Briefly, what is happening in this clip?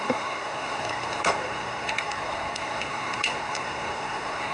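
Small metal tools, tweezers and a fine screwdriver, clicking against the circuit board and pickup wires of an HO-scale model rail car while prying the board end free.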